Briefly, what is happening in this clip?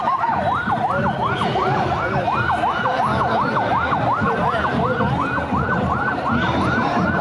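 Police vehicle siren in a fast yelp.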